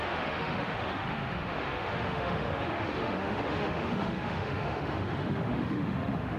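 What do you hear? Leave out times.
General Dynamics F-16A Fighting Falcon jet making an unrestricted takeoff: a loud, sustained jet engine roar as it accelerates down the runway and climbs away.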